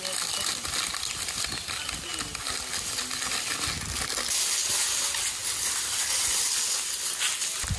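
Crinkling of a plastic snack packet and rustling as grey langurs crowd and grab at it, with faint voices underneath. The crackling comes in uneven bursts, busiest in the second half.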